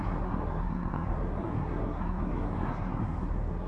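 A motorcycle engine idling steadily, with the rush of traffic passing on a busy road.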